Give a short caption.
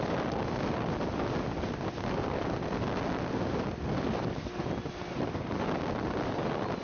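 Wind buffeting the microphone and water rushing in the wake of a speedboat running at speed while towing an inflatable tube, loud and steady throughout.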